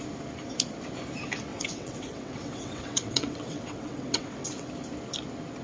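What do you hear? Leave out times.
Close-up chewing, with scattered clicks of a metal spoon and chopsticks against a ceramic plate over a steady low hum.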